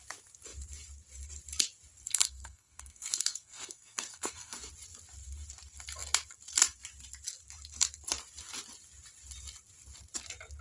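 Packing tape and plastic wrapping being pulled and torn off a parcel by hand: a string of irregular short rips and plastic crinkling.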